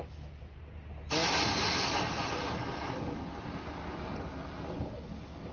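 Compressed air blasting through a hose fed into a dryer vent duct. A sudden loud hiss starts about a second in and eases to a steady rushing hiss as lint and dust are blown out of the vent.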